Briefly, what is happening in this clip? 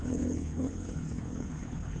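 Dirt bike engine running as the bike is ridden along a trail.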